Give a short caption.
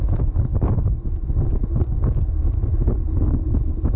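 Wind buffeting the microphone of a camera moving along with a road bike at riding speed, a steady loud rumble mixed with tyre and road noise on asphalt. Small knocks from the bumpy road come through now and then.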